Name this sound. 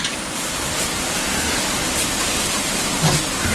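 hiss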